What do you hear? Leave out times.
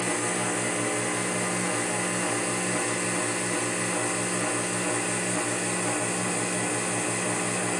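Vacuum pump of a vacuum-bag press running steadily, a low rapidly pulsing hum under a constant hiss, holding the bag at vacuum.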